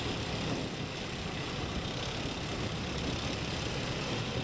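A heavy vehicle's engine running steadily at driving speed, with road and wind noise, heard from aboard a moving vehicle.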